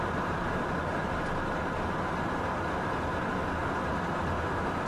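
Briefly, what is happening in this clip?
Steady cockpit noise of a Cessna Citation business jet in flight, a constant rush of airflow and engine drone with a faint steady hum.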